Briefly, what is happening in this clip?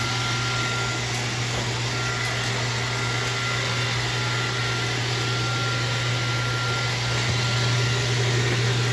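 LG top-load washing machine running with its drum turning the load of clothes: a steady low motor hum, with a faint higher whine that comes and goes.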